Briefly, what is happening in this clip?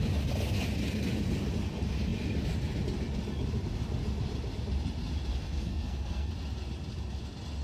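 Indian Railways express train's coaches rushing past at speed.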